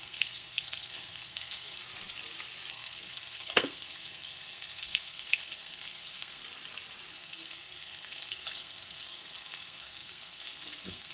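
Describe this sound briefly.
Zucchini, carrots and mushrooms sizzling steadily in a pan.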